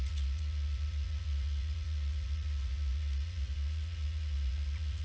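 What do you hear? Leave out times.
Steady low electrical mains hum from the home recording setup, with its overtones and a faint hiss above it.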